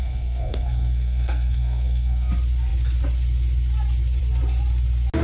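Oven running with a pie baking inside: a steady low hum under a faint hiss, with a sharp tick just over half a second in and a fainter one about a second later.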